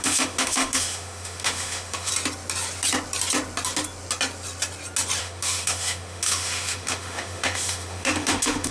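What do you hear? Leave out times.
Two metal spatulas scraping, tapping and chopping on a stainless-steel cold plate, working a still-liquid cream base with crushed cookies as it begins to freeze. Quick irregular clicks and scrapes over a steady low hum.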